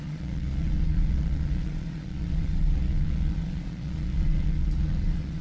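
Steady low electrical hum at mains frequency with a stack of overtones, swelling and fading slowly about every two seconds.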